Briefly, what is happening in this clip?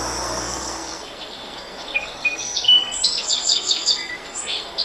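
Insects singing in one steady high trill.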